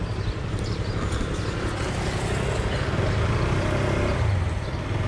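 Street traffic: a steady rumble of motorbike engines.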